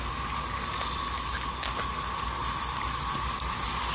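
Oscillating lawn sprinkler spraying water that patters steadily on the grass, with a couple of brief sharp clicks.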